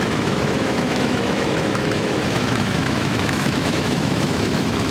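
A long stream of big cruiser motorcycles, many of them Harley-Davidson V-twins, riding past at low speed. The many exhausts overlap into one loud, steady rumble.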